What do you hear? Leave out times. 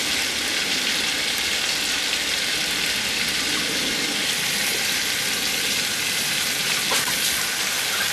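Chicken and vegetables sizzling steadily in a hot metal pot over a fire.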